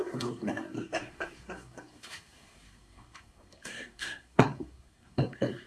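Short, choppy muffled vocal noises from people chewing dried insects, then gulps of water and three sharp knocks of drinking glasses set down on a table, the first the loudest, a little over four seconds in.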